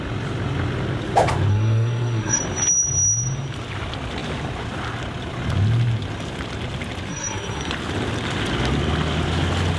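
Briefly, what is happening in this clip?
A four-wheel drive's engine revving up and down in surges as it drives through a muddy, water-filled bog hole, its tyres churning mud.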